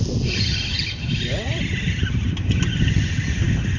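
Wind on the microphone outdoors on a boat: a low, uneven rumble under a steady hiss, with a brief rising note about one and a half seconds in.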